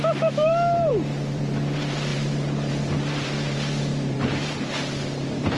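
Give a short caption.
Small boat's motor running steadily under way, with water rushing past the hull and wind buffeting the microphone.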